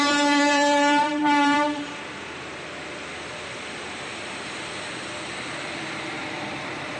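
WAP7 electric locomotive's air horn sounds a long blast and then, after a brief break, a short second blast as the train departs. The locomotive then rolls slowly past with steady running noise.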